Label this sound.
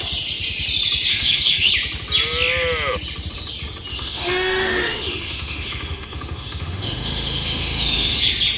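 cattle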